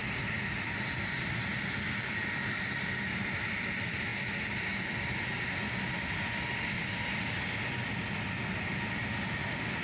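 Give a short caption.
A-10C Thunderbolt II's twin TF34 turbofan engines running steadily, a high whine over an even roar.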